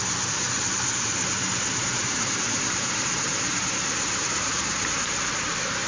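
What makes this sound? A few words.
insects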